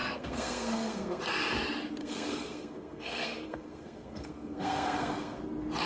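Heavy, rhythmic breathing through a firefighter's full SCBA face mask, each breath hissing through the mask about once a second: he is out of breath from a long stair climb.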